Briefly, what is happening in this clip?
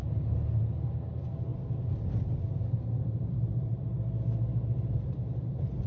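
Steady low rumble of a car's engine and tyres, heard from inside the cabin while driving along a road.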